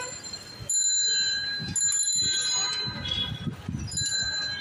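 Cycle-rickshaw bells ringing, once from about a second in and again near the end, each ring holding its tone for a second or more, over a low rumble.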